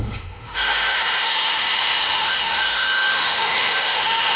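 Handheld circular saw cutting through a sheet of plywood. The cut starts about a second in, runs steadily with the motor's whine over the blade noise, and stops suddenly near the end.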